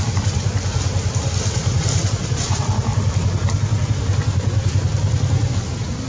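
A motorcycle engine running nearby, with a fast low pulsing hum that grows louder for a few seconds and then falls away about five and a half seconds in.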